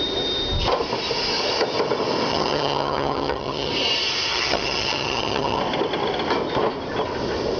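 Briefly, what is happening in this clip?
Jordan spreader pushed along the track with its ditching wing cutting through tall weeds and brush: a steady rushing, scraping noise with scattered knocks and clanks.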